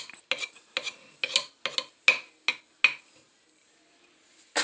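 Wooden pestle and metal spoon knocking in a clay mortar about three times a second as green papaya salad is pounded and turned. The knocking stops about three seconds in, and a short, louder clatter follows near the end.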